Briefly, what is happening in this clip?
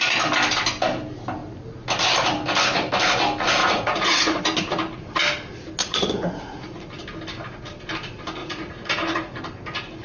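Intermittent metallic clinking and rattling of a socket wrench and box wrench working nuts and bolts loose from the sheet-steel flail housing of a chipper shredder, in several short clusters with quiet gaps between.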